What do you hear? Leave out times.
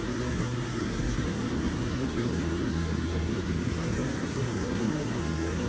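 Steady rushing roar of water pouring through a concrete dam spillway.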